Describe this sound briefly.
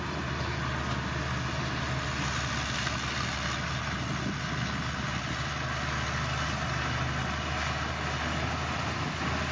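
Komatsu D31P crawler bulldozer's diesel engine running steadily as the dozer pushes a load of soil with its blade, a constant low engine note with no changes in speed.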